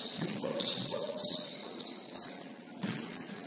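Basketball shoes squeaking in short high chirps on a gym court, with a basketball bouncing twice near the end.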